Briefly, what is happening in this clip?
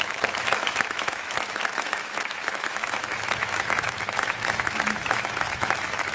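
Large crowd applauding.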